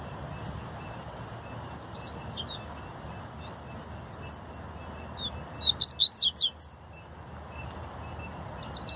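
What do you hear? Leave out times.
Double-collared seedeater chirping: a few scattered short high chirps.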